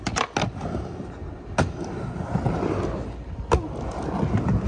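Skateboard wheels rolling on a ramp, with several sharp clacks of the board, the loudest about two seconds in and again near four seconds in.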